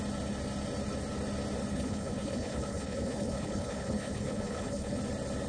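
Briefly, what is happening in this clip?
10-inch Highland Park lapidary slab saw running steadily, its diamond blade grinding through a thunderegg held against it by hand.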